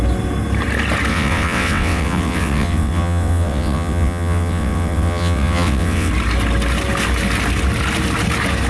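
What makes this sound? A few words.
boiling water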